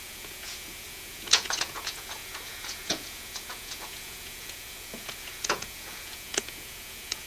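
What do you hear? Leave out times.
Scattered light taps and knocks at a window pane and sill.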